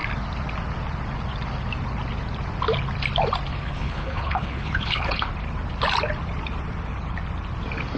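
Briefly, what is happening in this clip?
Small river flowing and trickling under a steady low rumble.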